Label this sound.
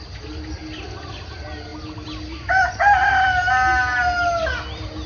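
rooster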